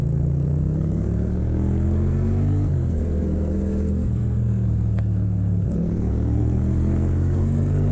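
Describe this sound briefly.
Yamaha MT-07 (FZ-07) parallel-twin engine under way, heard raw without wind noise.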